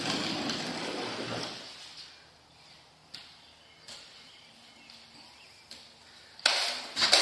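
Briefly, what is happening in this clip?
Drywall knife scraping wet drywall mud off a sheet of drywall.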